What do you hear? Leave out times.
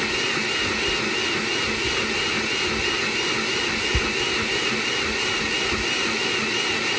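Electric blender puréeing the mole ingredients.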